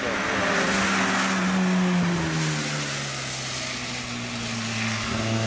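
Peugeot 106 S16 rally car's 1.6-litre 16-valve four-cylinder engine, heard from the roadside. Its note falls as the car slows into a wet hairpin, then holds steady through the turn.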